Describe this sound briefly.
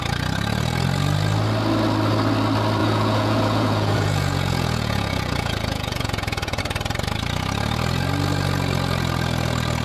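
Swaraj 744 tractor's three-cylinder diesel engine running under load as one rear wheel spins and digs into loose sand; the revs climb, hold, drop back and climb again.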